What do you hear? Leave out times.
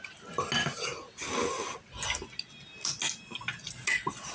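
Close wet mouth sounds of eating fufu with slimy ogbono and okra soup by hand: smacking, chewing and slurping the stretchy soup off the fingers, with many sharp lip-smacks.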